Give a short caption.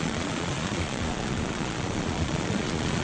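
Water from a small waterfall rushing down narrow channels in limestone ledges: a steady, even rush of falling and churning water.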